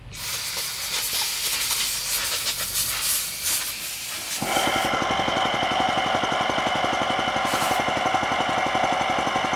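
A loud hiss from about half a second in, then, about four and a half seconds in, a machine starts up with a fast, even rattle and a steady whine that runs on.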